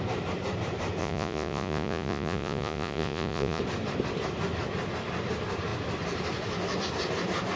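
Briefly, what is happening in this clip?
Peppercorn A1 three-cylinder steam locomotive 60163 Tornado working its train away from a start, heard from a carriage window behind the engine.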